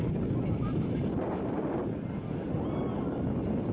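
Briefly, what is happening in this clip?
Portable fire pump engine running steadily at idle, with voices of people talking over it.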